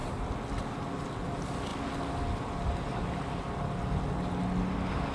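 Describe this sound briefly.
The Ro-Ro passenger ferry Shirahama Maru's engines running as it manoeuvres into port.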